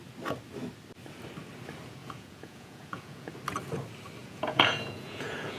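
A brass trigger guard being test-fitted into its inlet in a wooden rifle stock, with light scattered clicks and taps of metal and tool against wood. About four and a half seconds in comes a short, brighter metallic clink with a brief ring, the loudest sound.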